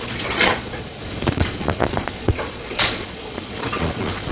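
Close-up chewing of a bite of crispy, air-fried pizza crust: a run of small crunches and clicks, the sharpest about two and a half seconds in.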